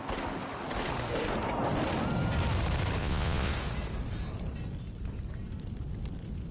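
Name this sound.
gunfire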